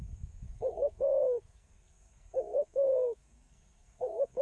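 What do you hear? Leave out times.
Spotted dove cooing.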